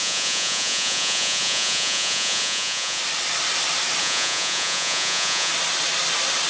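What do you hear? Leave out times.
CNC machining centre milling SCM415 steel with a 6 mm carbide end mill spinning at 12,000 rpm under oil-mist coolant. A steady whine of the spindle and cutter sits over the constant hiss of the oil mist, and the tones break off and resume as the tool moves between passes.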